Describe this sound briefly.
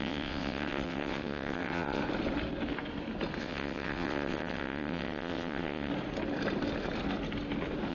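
Mountain bike rolling down a rough dirt singletrack: steady rolling noise from the tyres and riding, with frequent clicks and rattles from the bike going over the bumps.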